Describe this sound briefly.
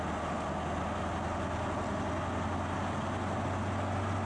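Class 153 single-car diesel unit's engine working as it pulls away.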